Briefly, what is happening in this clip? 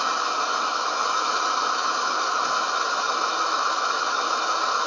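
Tsunami2 sound decoder in an HO scale Athearn Genesis ES44DC model, playing the GE diesel prime mover run straight up to notch 8, full throttle, through the model's small speaker. The engine sound holds steady at that notch.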